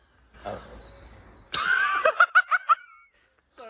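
A person laughing: a loud, high-pitched giggle of several quick pulses a little under two seconds in, trailing off before speech resumes.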